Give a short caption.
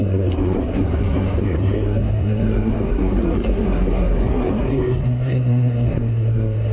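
Volvo 244 GLT rally car's engine heard from inside the cabin, pulling away from a stage start and accelerating hard.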